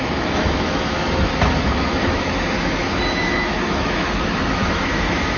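Many robot vacuums running at once, their motors and brushes making a steady, even whir with a few faint high-pitched whines on top.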